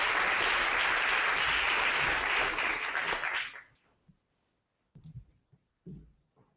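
Audience applauding, dying away about four seconds in, followed by a couple of faint knocks.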